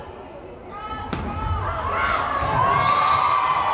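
Volleyball rally on a gym floor: a sharp smack of the ball about a second in, sneakers squeaking on the court, and spectators' voices and cheers growing louder.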